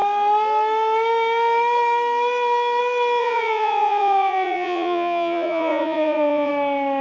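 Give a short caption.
Loud air-raid siren wail.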